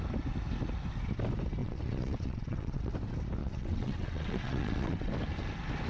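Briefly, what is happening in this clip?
Wind buffeting the microphone: a loud, steady rushing rumble.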